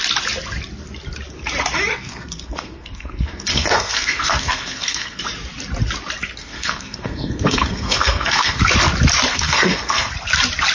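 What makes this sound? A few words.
water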